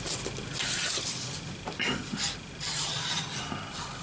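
Cardstock being handled and shifted on a craft mat while liquid glue is applied: faint paper rustling with a couple of light taps, about one second and two seconds in.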